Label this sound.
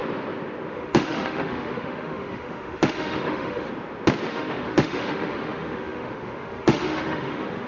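fireworks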